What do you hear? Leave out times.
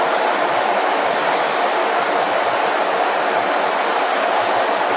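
A steady, even hiss that holds at one level throughout, with no speech.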